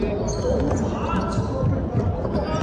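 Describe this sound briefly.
A basketball being dribbled and bouncing on a hardwood court during live play, with players calling out to each other, in a large, near-empty gymnasium.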